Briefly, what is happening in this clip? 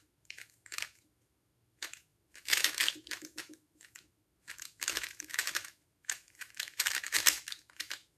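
3x3 plastic speedcube being turned fast by hand: quick clacking and clicking of its layers in bursts with short pauses between.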